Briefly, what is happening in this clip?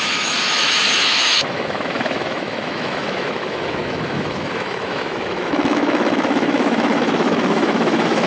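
Mi-28 and Mi-35M attack helicopters running, rotor chop and turbine noise heard across several spliced shots, the sound changing abruptly at each cut.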